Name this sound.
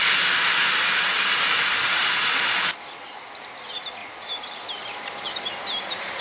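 freight train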